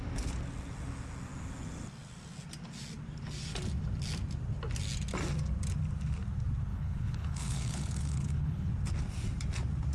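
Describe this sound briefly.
Wind rumbling on the action camera's microphone, with several sharp knocks as the trials bike's tyres land and hop on the stone wall.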